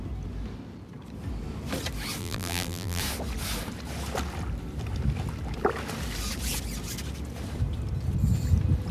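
A hooked fish splashing and thrashing at the surface for a few seconds, starting about one and a half seconds in, as it is drawn over a landing net. Two sharp clicks follow, one around the middle and one near the end.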